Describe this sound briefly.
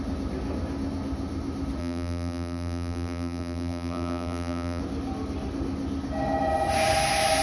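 A Meitetsu 6500-series electric train stands at an underground platform, its equipment giving a steady hum.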